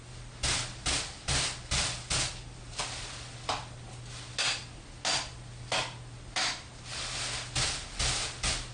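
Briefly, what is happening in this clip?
A knife striking and scraping a hanging practice target, heard as sharp clicks and knocks in quick irregular runs of checks, cuts and stabs. A steady low hum runs underneath.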